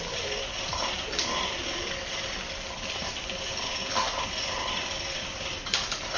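Electric butterfly cat toy running, its motor and gears giving a steady mechanical whir as the butterfly on its wire circles the base, with a few faint clicks.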